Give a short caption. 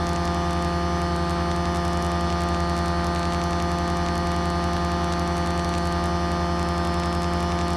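Aircraft motor and propeller running at a steady speed, heard through a small onboard camera.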